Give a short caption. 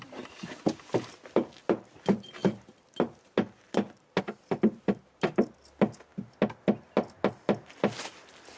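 Hammer blows on wood.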